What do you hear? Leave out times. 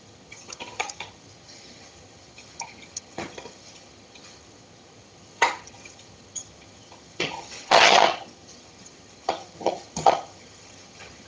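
Dog chewing and gnawing on a hard bone treat: irregular clicks and cracks of teeth on the bone.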